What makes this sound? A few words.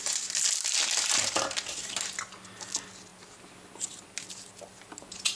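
plastic wrapper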